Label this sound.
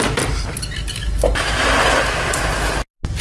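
pipe cutter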